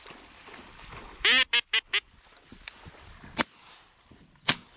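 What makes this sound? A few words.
quack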